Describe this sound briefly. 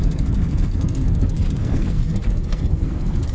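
Steady low rumble of a car's engine and tyres on a dirt road, heard from inside the cabin.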